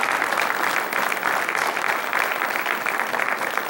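A church congregation applauding: many hands clapping at once, fading a little toward the end.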